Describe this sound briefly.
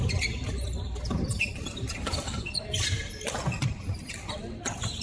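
Badminton hall ambience: sharp racket-on-shuttlecock hits and clicks from the surrounding courts, scattered irregularly, ringing in a large echoing hall.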